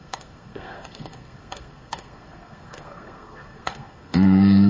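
Sparse, irregular clicks at a computer as the replay is stepped on, a dozen or so over four seconds. About four seconds in, the loudest sound begins: a man's voice holding one long, steady hesitation sound at a fixed low pitch.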